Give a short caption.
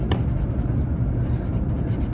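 Graphite pencil shading on paper: steady back-and-forth scratching strokes as an area is filled in dark.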